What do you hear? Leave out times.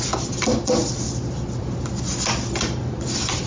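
Tarot cards being dealt from the deck and laid down on a cloth-covered table: a series of light card snaps and taps, about seven in all.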